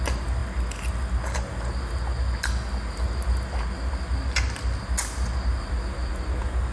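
Close-up mouth sounds of a person eating roast chicken by hand: chewing, finger-licking and lip-smacking, heard as scattered sharp clicks, the loudest about two and five seconds in. A steady high-pitched trill and a low hum run underneath.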